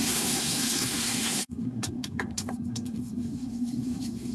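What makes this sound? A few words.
sink tap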